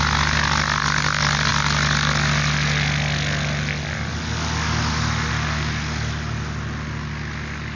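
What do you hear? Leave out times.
Single-engine high-wing light airplane, its piston engine and propeller droning steadily as it comes in low over a grass airstrip.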